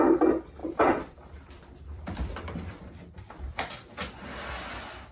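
A box of Resinite plastic food wrap being handled and its film pulled off the roll to cover a plate: two or three loud knocks in the first second, then rustling and crinkling of the plastic wrap with a few clicks.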